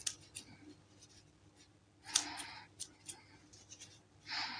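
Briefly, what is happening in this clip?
Small scissors snipping through a soft foam sponge, trimming it round.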